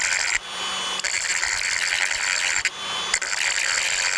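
Dremel rotary tool grinding the hardened-steel outer cup of a new ball joint: a loud, harsh, high grinding hiss that lets up briefly twice, about half a second in and near the three-second mark, leaving only the tool's steady whine.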